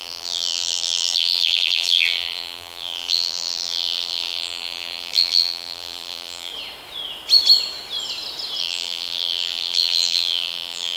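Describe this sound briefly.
Small birds chirping and twittering.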